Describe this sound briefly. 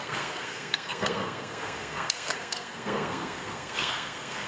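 Metal serving utensils clinking and knocking against ceramic plates while noodles are dished out: several short ringing clinks in small clusters, over a steady background hiss.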